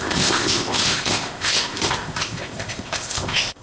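A Great Dane's claws clicking and tapping on a hardwood floor as it walks about: a run of irregular clicks.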